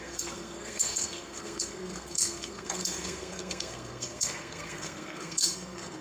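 Raw duck pieces being mixed by hand with spices in a stainless steel pressure cooker: irregular sharp clinks and knocks as meat and bones strike the pot's steel sides, the loudest near the end, over a faint steady hum.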